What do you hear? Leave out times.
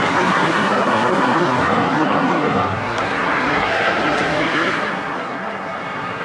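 City road traffic.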